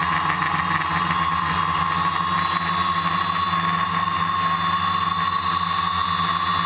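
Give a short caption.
A multirotor drone's electric motors and propellers whir steadily, heard from the camera on the drone itself. A high whine wavers slightly in pitch as the motors adjust.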